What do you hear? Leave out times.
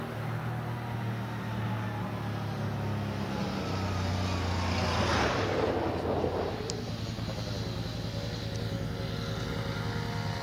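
Wind buffeting the microphone.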